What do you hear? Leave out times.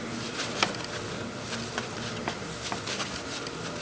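Fibre stuffing being pushed by hand into a cotton fabric toy body: soft rustling with scattered light crackles.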